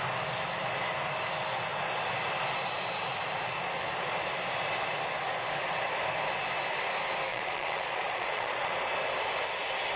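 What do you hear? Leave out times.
Airliner jet engines running on the ground at taxi power: a steady, loud rush with whining tones.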